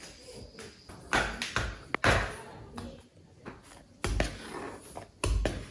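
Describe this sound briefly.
Pizza dough being divided and balled by hand: a plastic dough scraper working on a granite worktop and dough balls set down in a plastic dough tray, giving a run of short knocks, thumps and scrapes.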